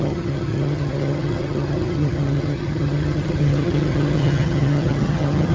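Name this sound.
rumble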